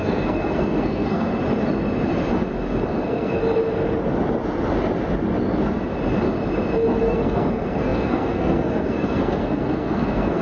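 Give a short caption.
New York City subway R160 train pulling out of a station and running past along the platform: a loud, steady rumble of wheels on rail with a high, thin screech.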